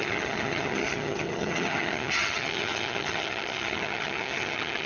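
Large corrugated-metal sliding hangar doors rumbling along their runners as they are pushed open by hand, a steady rolling rumble that shifts in tone about halfway through.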